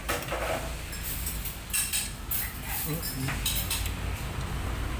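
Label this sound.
cutlery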